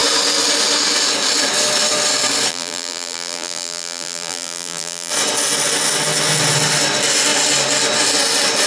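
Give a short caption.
Bandsaw running and cutting curves through a wooden board, the blade sawing steadily over the hum of the machine.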